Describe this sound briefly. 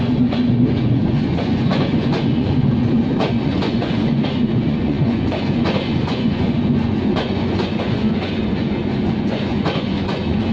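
Passenger coaches of an intercity express train rolling past close by, wheels clattering over the rail joints with a steady rumble.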